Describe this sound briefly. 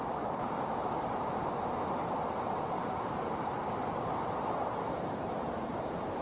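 Steady roar of aircraft cabin noise, engines and rushing air, heard from inside an aircraft in flight.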